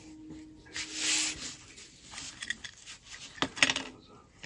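A handmade fabric junk journal being handled and opened: soft rustling of cloth and paper, then a few sharp taps and clicks a little under four seconds in.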